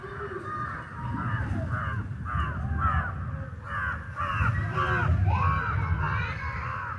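Several crows cawing over and over, short harsh calls overlapping one another.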